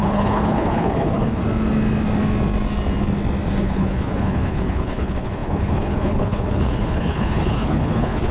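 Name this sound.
motorcycle engine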